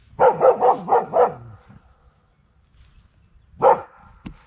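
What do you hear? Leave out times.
A dog barking: a quick run of about five barks.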